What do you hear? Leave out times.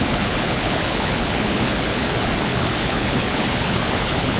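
Small waterfall and stream rushing steadily.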